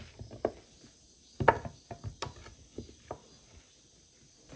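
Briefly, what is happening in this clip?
Crickets chirring steadily in the background.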